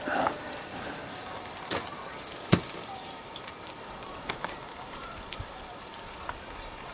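A steady hiss broken by a handful of sharp clicks and knocks, the loudest about two and a half seconds in.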